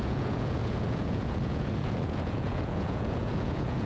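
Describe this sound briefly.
Heavy wind noise on the microphone, with a Triumph Street Triple 765 RS's three-cylinder engine underneath, its pitch rising and falling with the throttle.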